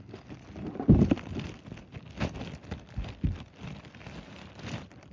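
Close handling noise: irregular rustling and muffled bumps, the loudest a little over half a second in.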